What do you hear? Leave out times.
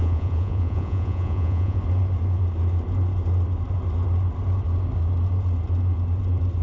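Steady low rumble of a vehicle on the move, engine and road noise without a break.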